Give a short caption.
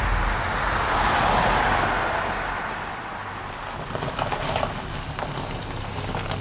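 Road traffic.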